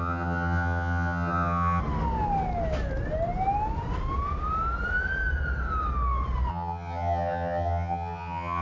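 Emergency vehicle siren in a slow wail, rising and falling about every four and a half seconds, over the low rumble of a vehicle engine.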